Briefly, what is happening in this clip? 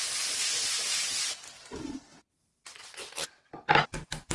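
Kitchen prep sounds in short takes: a metal spoon clinking and scraping in a glass mixing bowl as diced potatoes and chicken pieces are seasoned and stirred.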